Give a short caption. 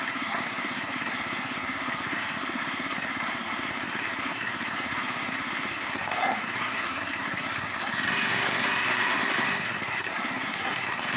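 ATV engine idling.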